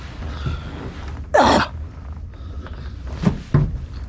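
A man's sharp breath through the nose, loud and brief, about one and a half seconds in, then two shorter breath sounds near the end, over a low steady rumble.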